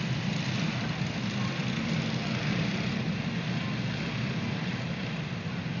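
Several racing karts' small single-cylinder clone engines running together in an indoor arena, blending into a steady rumble.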